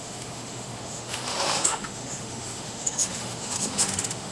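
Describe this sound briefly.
Ruby-throated hummingbirds at a nectar feeder: scattered short, high squeaky chip calls and ticks.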